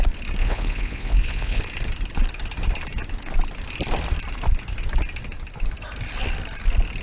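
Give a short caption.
Mountain bike descending a dry dirt trail: the rear hub's freewheel ticks while coasting, the knobby tyres crunch over the dirt, and the bike knocks and rattles over bumps.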